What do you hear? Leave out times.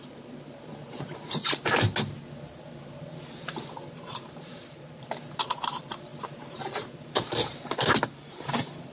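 Car engine idling steadily, heard as a low hum from inside the cabin, with scattered sharp clicks and knocks as the centre-console controls are handled: the cigarette lighter, ashtray and gear selector.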